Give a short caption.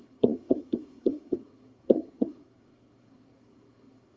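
Pen tip tapping and knocking against a whiteboard surface as chemical symbols are written, in three runs of quick, sharp taps with short pauses between them.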